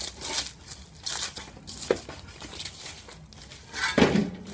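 Rustling, crinkling handling noise close to the microphone, with scattered knocks and one louder knock about three and a half seconds in.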